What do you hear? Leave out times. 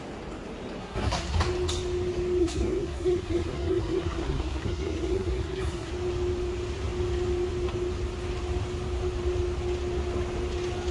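Steady low mechanical rumble with a constant hum.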